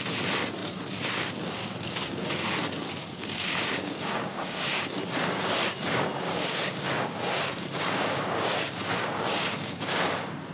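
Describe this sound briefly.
Hands crushing and crumbling soft, gritty cement blocks into powder and grit.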